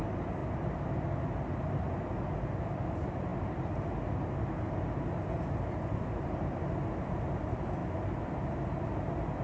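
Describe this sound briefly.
Steady rumble of an airliner cabin in flight, jet engine and airflow noise, with a faint steady whine in the first part.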